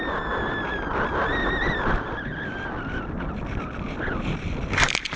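Air rushing over a discus-launch glider in flight, picked up by its onboard camera, with a whistle that slowly falls in pitch as the glider loses speed. About four and a half seconds in comes a short cluster of knocks as it touches down in the grass.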